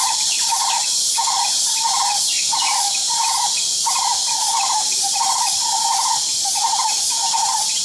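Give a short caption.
Steady high-pitched drone of insects in the trees.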